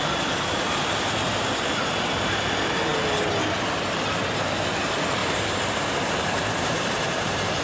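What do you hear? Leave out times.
Steady hum and hiss of a busy shopping-mall interior.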